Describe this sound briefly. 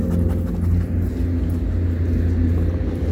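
Caucasian Ovcharka panting after a lot of exercise.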